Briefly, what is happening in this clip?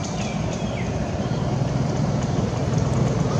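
A road vehicle passing by.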